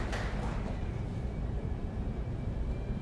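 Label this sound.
applause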